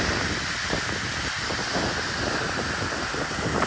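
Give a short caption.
Wind rushing and buffeting over an action camera's microphone on a moving bicycle.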